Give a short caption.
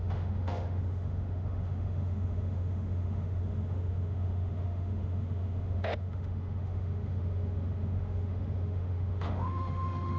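Steady low hum of a large ship's machinery.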